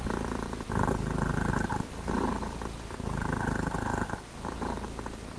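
Mother cat purring steadily while nursing her newborn kittens, the purr swelling and easing in a slow rhythm about a second apart.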